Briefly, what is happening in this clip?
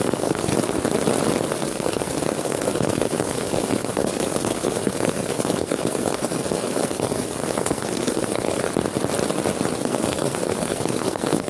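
Heavy rain falling steadily, drumming on the tarp and tent fabric overhead as a dense patter of drops with no letting up.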